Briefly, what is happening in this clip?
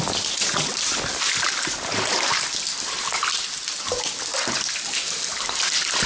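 Water sloshing and splashing under wading steps in a flooded tunnel, with drops falling from the ceiling and pattering into standing water.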